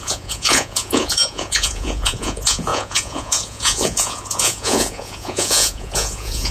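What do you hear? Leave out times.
Close-up eating sounds: chopsticks and spoons clicking against small glass bowls.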